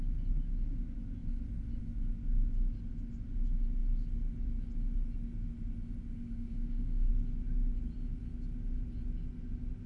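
Steady low rumble of a car driving on a snow-covered road, heard from inside the cabin: engine and tyre noise with a constant low hum and no distinct events.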